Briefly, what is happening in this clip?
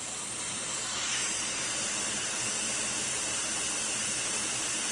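Quick 861DW hot air rework station blowing a steady hiss of hot air while it desolders a small chip from a MacBook logic board.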